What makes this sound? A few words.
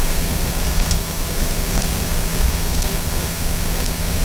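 keyboard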